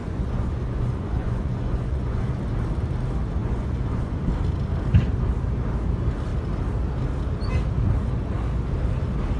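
Steady low rumble of a river car ferry's engine running as it gets under way, with one short knock about five seconds in.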